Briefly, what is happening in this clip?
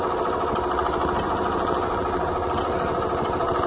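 Computer-controlled pattern sewing machine stitching a hexagon quilting pattern into leather, its drive and needle running steadily.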